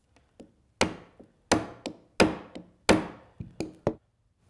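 Nylon-tipped hammer striking the rifle's trigger guard four times, about 0.7 s apart, to tap the action loose from its wooden stock, followed by a few lighter knocks.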